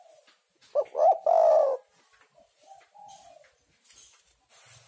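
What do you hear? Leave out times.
Spotted dove (tekukur) cooing.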